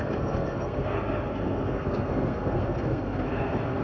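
Volvo semi-truck tractor's diesel engine running steadily as the truck drives, heard from inside the cab as an even low rumble.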